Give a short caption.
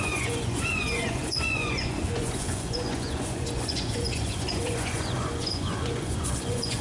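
Outdoor ambience with birds.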